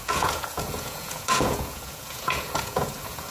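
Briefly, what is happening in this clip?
Wooden spatula stirring and turning pancit canton and bihon noodles in a large aluminium pan: a dozen or so irregular scrapes and knocks against the metal, over the noodles sizzling in the hot, steaming pan.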